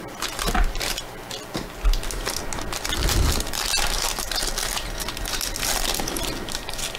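Foil wrappers of 2021 Panini Chronicles Baseball card packs being torn open and crinkled by gloved hands, a crackly rustle that starts softly and gets louder about one and a half seconds in.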